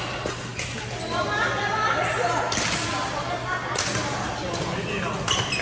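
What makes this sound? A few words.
badminton racket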